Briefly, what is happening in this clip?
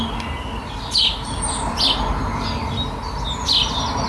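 Small birds chirping in the background.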